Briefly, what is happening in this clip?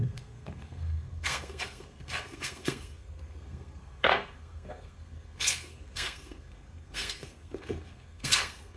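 Sharp clicks and taps as small metal lens parts and a lens element are handled and set down on a desk, about a dozen scattered hits at uneven spacing.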